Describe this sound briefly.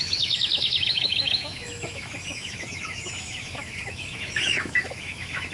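A flock of young broiler chickens peeping and calling steadily.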